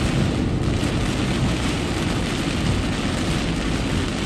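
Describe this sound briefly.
Heavy rain drumming steadily on a moving car's windshield and body, heard from inside the car, over a constant low rumble.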